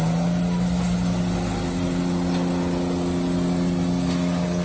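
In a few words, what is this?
diesel engine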